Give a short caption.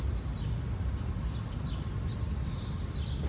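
Outdoor ambience: a steady low rumble with scattered short bird chirps throughout.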